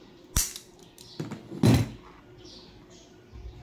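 Steel scissors being handled: a sharp click about half a second in, then a louder clunk near two seconds as they are put down on the cardboard-covered table. Faint rustling from the cable being handled.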